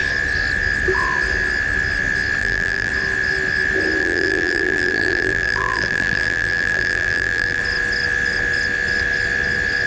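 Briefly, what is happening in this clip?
Night bush chorus of frogs and insects.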